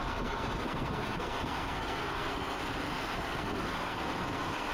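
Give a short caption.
Steady engine, tyre and wind noise of a car travelling at speed, heard from the moving car.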